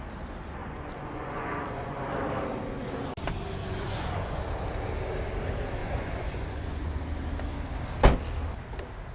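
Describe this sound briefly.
Road traffic passing close by: a continuous rumble and tyre hiss that swells and fades.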